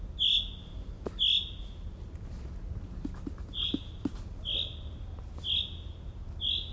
Krzywe, Krzywe, Poland - Bird ?
Bird calling. Recorded on Tascam DR 100 + micbooster Clippy XLR EM172